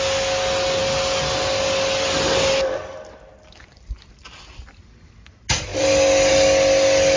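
A machine driven by an electric motor runs with a steady whine over a loud rush. It is switched off about two and a half seconds in and starts again with a click about three seconds later.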